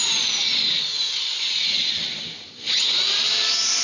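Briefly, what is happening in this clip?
Electric drill spinning a 1-1/2-inch Socket Saver reaming bit, cutting old plastic drain pipe out of a fitting.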